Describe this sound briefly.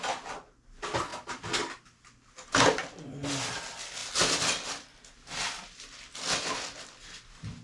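Irregular knocks and clatter of items being handled in a bathtub.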